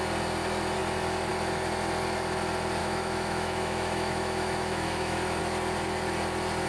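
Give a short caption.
CNC 3020 router's 800 W spindle running at about 20,000 rpm while a four-flute end mill faces a 1-inch round of 6061 aluminum: a steady whine of several tones over the hiss of the cut.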